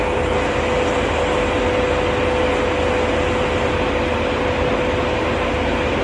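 Cabin noise of a car cruising at motorway speed: a steady roar of tyres and wind with a constant hum under it.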